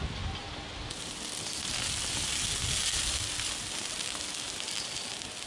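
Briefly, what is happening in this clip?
Whole beef carcass roasting on a spit over a charcoal pit, sizzling with scattered crackles and pops.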